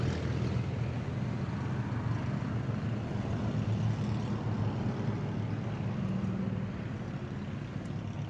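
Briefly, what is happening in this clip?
A motor vehicle engine running nearby.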